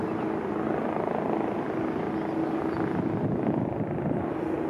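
Boeing 787-8 airliner taxiing, its jet engines at low taxi power heard from a distance as a steady whooshing noise with a faint constant hum.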